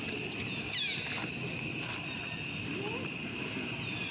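Steady high-pitched drone of insects, several steady pitches held at once, with a short high falling chirp about a second in and a few faint clicks.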